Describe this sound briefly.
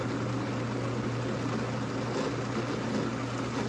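NutraMilk countertop blender-processor running, its motor blending a batch of potato leek soup with a steady hum.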